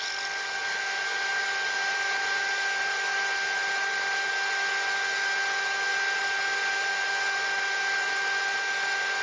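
Milling machine spindle running with a drill bit cutting down into a metal part in the vise: a steady machine whine with a clear high tone.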